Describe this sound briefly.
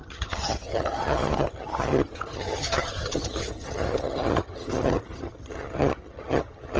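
Close-miked chewing of crushed ice with passion fruit pulp: dense, irregular crunching and crackling, with a metal spoon scraping and scooping into the ice between bites.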